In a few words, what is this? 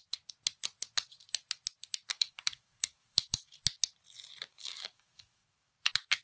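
lego bricks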